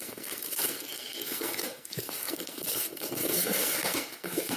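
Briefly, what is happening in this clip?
Cardboard shipping box being opened by hand: slit packing tape pulled apart and the cardboard flaps rubbed and folded back, giving a run of irregular scrapes, rips and crinkles.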